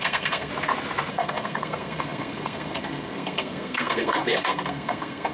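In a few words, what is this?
screwdriver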